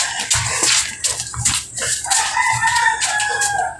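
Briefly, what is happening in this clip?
A two-month-old Shih Tzu puppy's claws clicking and skittering on a tiled floor as it runs about.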